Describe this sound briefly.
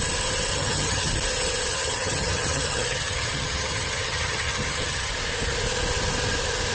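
Cylinder boring machine running steadily, its boring bar turning and cutting inside a cylinder bore of a Tata Ace Super engine block: an even mechanical hum with a hiss of cutting. This is slip boring, which opens the bore out to take a slip-fit liner.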